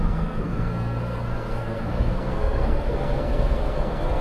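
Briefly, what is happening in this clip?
Suzuki GSX-S1000GT's inline-four engine pulling away and getting under way.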